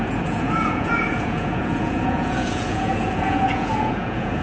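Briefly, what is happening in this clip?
Steady background noise, strongest in the low range, with a few faint short tones above it.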